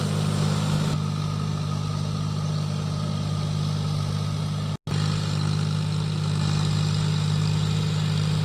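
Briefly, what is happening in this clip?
John Deere 5050D tractor's three-cylinder diesel engine running steadily under load while pulling a rotary tiller through flooded mud.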